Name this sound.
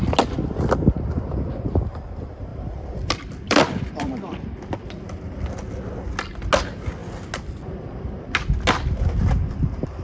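skateboard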